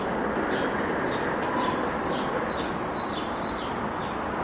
Донской пр-д, строение, Москва, Россия - Near the Barber shop Muscovite
2nd Donskoy passage. Near the Barber shop "Muscovite". You can hear the birds singing, the car is going, the birds are singing again, the car is going again, someone is Parking, then the car starts, then beeps and other noises of the street. Day. Clearly. Without precipitation.
Центральный федеральный округ, Россия, 16 May 2020, 14:30